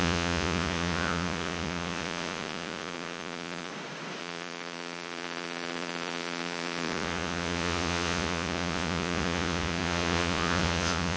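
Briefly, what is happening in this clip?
Sea surf washing against a rocky shore, rising and falling in slow swells.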